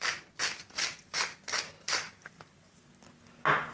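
Wooden pepper mill grinding peppercorns in a run of short twisting strokes, about three a second, which stop about two seconds in. Near the end the mill is set down on the counter with one sharp knock.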